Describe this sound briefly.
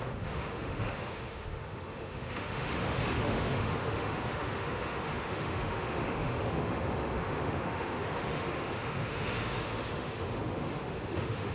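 Ocean surf breaking and washing up a sand beach around rocks.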